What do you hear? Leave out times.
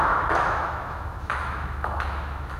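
Table tennis ball clicking sharply a handful of times as it is hit and bounces, each click ringing briefly in the hall's echo.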